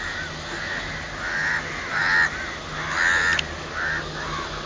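Crows cawing again and again, several short calls a second, loudest in the middle, over a low steady rumble from the approaching WDM-3A diesel locomotive. A single sharp click about three seconds in.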